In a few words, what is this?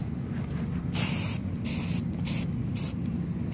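spray can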